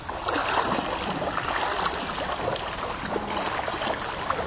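Water splashing and churning as dragon boat paddles pull through it, heard as a steady noisy wash.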